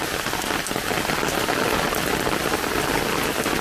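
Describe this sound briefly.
Heavy rain, a downpour, falling steadily on a paved lane and the leaves around it, a dense, even patter.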